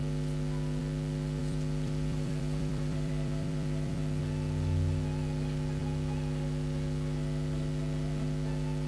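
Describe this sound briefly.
Steady electrical mains hum with its evenly spaced overtones.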